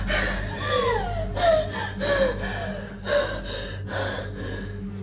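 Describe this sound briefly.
A young woman sobbing and gasping for breath in short, broken cries, some sliding up and down in pitch like wails, over a steady low hum.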